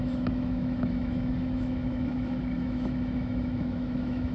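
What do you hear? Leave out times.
A motor running steadily, a constant low hum.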